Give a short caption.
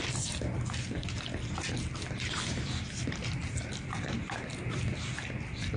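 A dog licking and nibbling at a person's bare skin.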